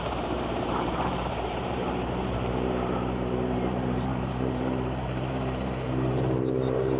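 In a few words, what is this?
airplane engine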